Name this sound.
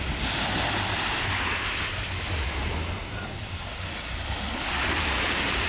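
ocean waves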